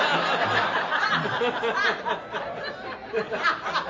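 Audience laughing after a punchline, many voices laughing at once, easing off slightly toward the end.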